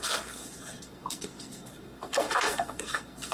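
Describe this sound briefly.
Trading cards and their packaging being handled on a tabletop.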